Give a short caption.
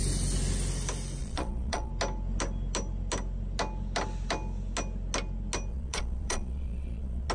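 Steady hiss of refrigerant venting from a semi truck's AC system.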